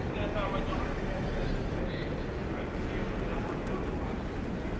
Allees Khalifa Ababacar Sy, Dakar, Senegal - jet d’eau sicap
The roundabout “jet d’eau sicap” and its surrounding buildings is part of a urbanisation projects from the end of 1950’s.
Sicap is part of the name of a number of districts in Dakar that were planned and built by the Société immobilière du Cap-Vert (SICAP).
22 February 2020, 12:31